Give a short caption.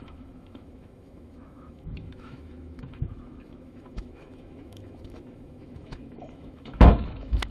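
Light steps and creaks climbing wooden stairs.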